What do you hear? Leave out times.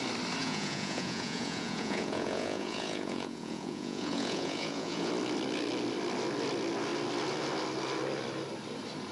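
Several single-cylinder speedway motorcycles racing, their engines running hard in a continuous buzzing drone that rises and falls in pitch as the riders open and close the throttle through the bends.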